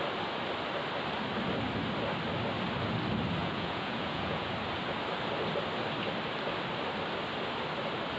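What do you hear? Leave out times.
Rain falling steadily, a dense even hiss of water on plants and paving.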